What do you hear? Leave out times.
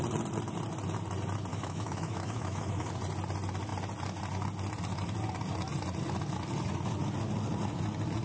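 Classic cars' engines running as they drive past one at a time.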